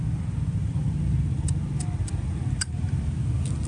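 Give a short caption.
Zippo lighter lids clicking open and shut, sharp metal clicks, some with a short ringing ping.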